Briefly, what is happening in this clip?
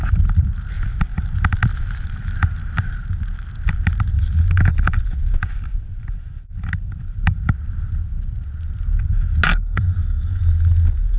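Skis hissing through deep powder snow with wind rushing on the microphone, swelling and fading with each run of turns, scattered with sharp clicks and knocks.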